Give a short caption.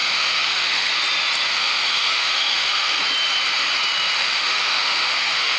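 HO scale model diesel locomotives, a CP ES44AC and a Conrail SD60I, running under their onboard sound decoders. A steady, hissy diesel-engine sound plays from their small speakers, mixed with the wheels rolling on the track.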